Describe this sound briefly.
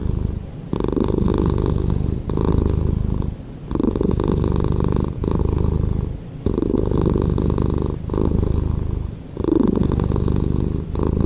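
Domestic cat purring.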